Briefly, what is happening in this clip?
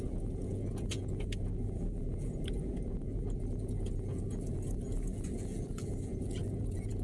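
Steady low rumble inside a jet airliner's cabin as it taxis, engines and undercarriage on the ground, with a steady hum and light clicks and rattles from the cabin fittings.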